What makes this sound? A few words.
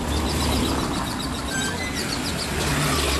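car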